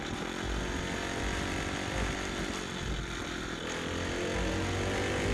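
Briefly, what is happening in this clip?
Motorcycle engine running on the move, heavily buffeted by wind on the microphone.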